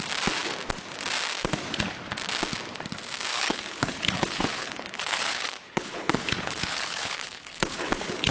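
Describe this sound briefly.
Professional fireworks display: aerial shells bursting in rapid succession, a dense barrage of sharp bangs.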